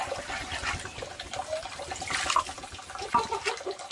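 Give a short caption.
Scattered clicks and knocks with a short rushing noise early on.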